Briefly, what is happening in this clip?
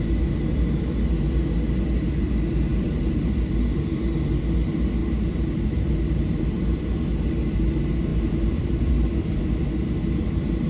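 Steady low rumble of a Boeing 737-700's cabin as the jet taxis on its CFM56 engines, with a thin steady high whine above it.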